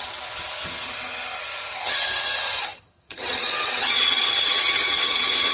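Handheld power screwdriver driving a ski binding screw into a stripped screw hole fitted with a drywall anchor. The motor whines in two runs, each stepping up in level partway through. The second run is longer and louder and stops suddenly.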